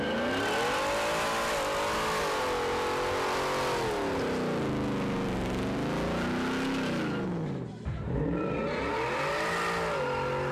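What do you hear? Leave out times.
Ford F-150 pickup engine revving hard through a burnout, its pitch climbing and falling in long waves over the hiss of the rear tyres spinning on concrete.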